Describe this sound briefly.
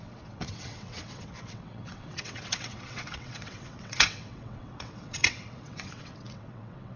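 Plastic model kit parts clicking and rattling against each other and the cardboard box as they are handled. There are scattered single clicks.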